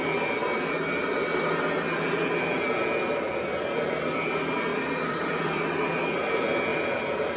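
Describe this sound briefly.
Kirby 514 upright vacuum cleaner running steadily while being pushed over carpet, its fan motor giving a constant high whine over the rush of air.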